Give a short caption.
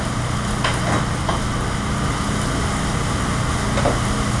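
Steady hum and rush of a commercial kitchen range and its exhaust hood running, with a few sharp clanks of pans and utensils.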